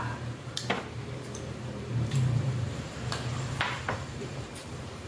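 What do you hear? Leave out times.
Chopsticks and ceramic bowls and plates clinking at a meal table: scattered light clicks and taps.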